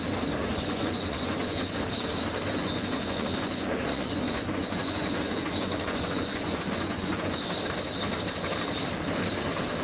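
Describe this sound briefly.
Tesmec 1475 rock saw trencher cutting rock: a steady, loud mechanical grinding and clatter of the saw cutting through stone and the machine running, with a constant high-pitched metallic squeal over it.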